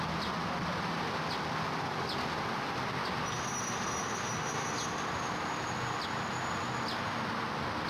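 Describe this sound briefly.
Outdoor ambience.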